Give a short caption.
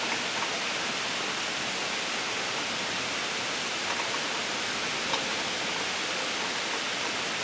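Steady rain falling, an even hiss with a few sharp taps.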